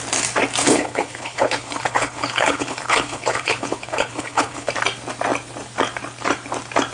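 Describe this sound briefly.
Close-miked biting and chewing of crispy sweet and sour pork in a glutinous-rice batter (chapssal tangsuyuk), with many small irregular crunches and wet clicks throughout.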